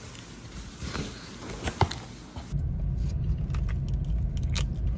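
Paper takeout bag rustling and crinkling as a piece of fried chicken is pulled out. After a sudden cut, a steady low rumble fills a car cabin, with a few crisp crunches as a fried chicken drumstick is bitten.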